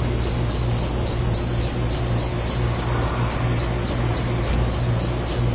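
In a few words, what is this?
insects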